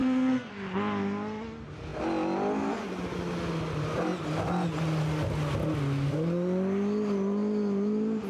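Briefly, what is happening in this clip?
Classic rally cars, among them Ford Escorts and a BMW E30, driven hard one after another. Their engines rev high, fall away on lifts and gear changes, and pull up again.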